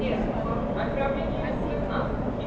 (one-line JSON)
{"title": "Басманный р-н, Москва, Россия - Kursk Station", "date": "2016-06-14 16:25:00", "description": "Before the departure of the train", "latitude": "55.76", "longitude": "37.66", "altitude": "141", "timezone": "Europe/Moscow"}